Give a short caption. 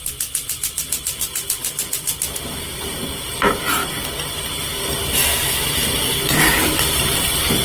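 Kitchen handling sounds from cooking ramyeon: pots, bowls and utensils knocking and clinking, some clinks ringing briefly.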